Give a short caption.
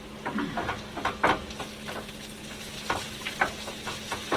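Potatoes, carrots, sausage and green peppers sizzling in a frying pan, stirred with a wooden spoon.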